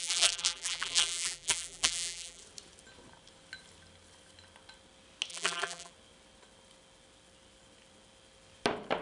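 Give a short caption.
Thin plastic bag crinkling and rustling as it is worked by hand to mix flour and sugar into pancake mix, in several bursts.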